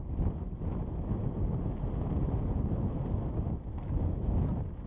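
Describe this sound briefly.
Wind rushing over the microphone as a mountain bike descends a dirt trail at speed, mixed with tyre noise on the hard-packed dirt and a few brief rattles from bumps.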